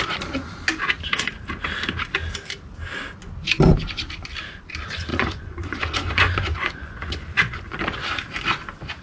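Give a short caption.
Packaging being handled and pulled off a new chainsaw.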